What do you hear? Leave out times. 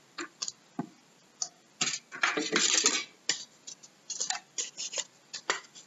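Folded coloured paper circles being picked up, turned in the hands and pressed down on a tabletop.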